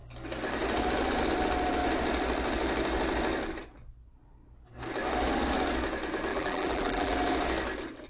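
White 173 sewing machine stitching a seam through fabric strips in two runs of about three and a half seconds each, with a short stop between them.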